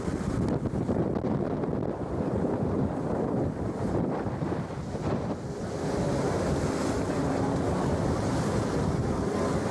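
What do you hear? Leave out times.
Passenger boat under way at sea: a steady engine drone under rushing water from the hull's wash, with wind buffeting the microphone.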